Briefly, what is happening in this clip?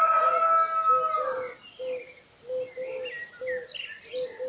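Birds singing.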